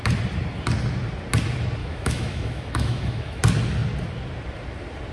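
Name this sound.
basketball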